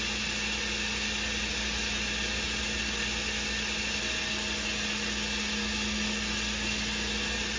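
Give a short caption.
Thermwood CNC router running, its spindle head moving about a part, giving a steady, even machine noise with a constant low hum and a hiss over it.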